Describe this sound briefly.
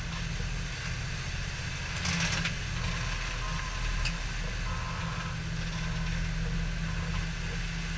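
Steady low drone of a sailing catamaran's inboard diesel engine running under way.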